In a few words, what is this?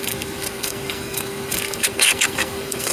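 model engine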